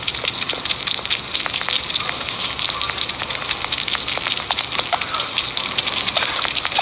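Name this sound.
sugar glider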